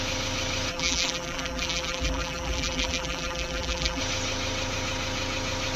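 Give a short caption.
JCB 3DX backhoe loader's diesel engine idling steadily.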